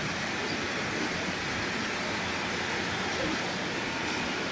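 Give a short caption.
Two-head sunray sanding machine working on the inside of a stainless steel pot: a steady hiss of abrasive on steel over the machine's motor, even in level throughout.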